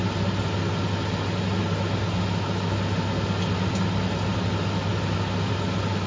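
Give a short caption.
Steady low machine hum, unchanging, with a few brief faint clicks as fried prawns are peeled and eaten by hand.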